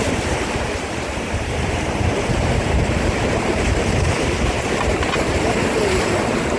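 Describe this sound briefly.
Sea surf washing against rocks, with wind gusting on the microphone.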